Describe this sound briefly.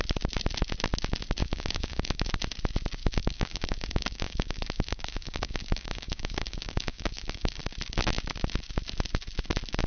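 Harsh noise wall: a loud, unchanging wall of heavily distorted noise, thick with crackle from a deep rumble up to hiss, with no rhythm, pitch or change.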